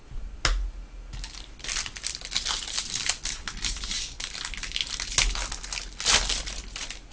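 Foil wrapper of a baseball card pack being torn open and crinkled in the hands. There is a sharp snap about half a second in, then a dense crackle from about one and a half seconds in, loudest near the end.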